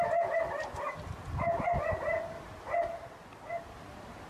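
An animal calling four times: two drawn-out calls of about a second each, then two short ones.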